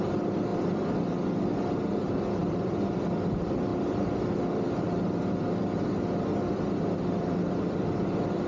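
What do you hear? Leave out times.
Twin Yamaha 250 outboard motors on a Kingfisher 3025 GFX running steadily under way: an even engine drone over a rushing hiss.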